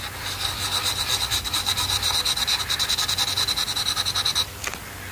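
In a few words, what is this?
pencil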